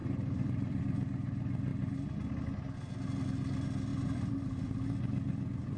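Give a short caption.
Aston Martin Vantage GT4's V8 engine running at low revs, heard from inside the cabin as the car crawls along at walking pace. The engine note is steady, with a few brief dips.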